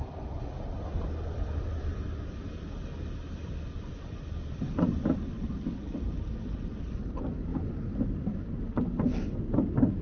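Steady low wind rumble on the microphone of a moving bicycle, with clusters of sharp knocks and rattles about halfway through and again near the end as the bike jolts over bumps in the path.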